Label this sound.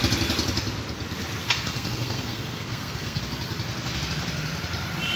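vehicle engine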